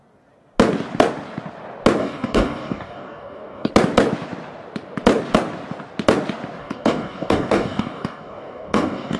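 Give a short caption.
An Original Fireworks 'Festival' fireworks cake firing.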